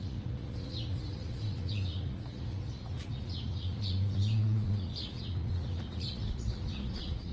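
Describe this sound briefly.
Many small birds chirping busily.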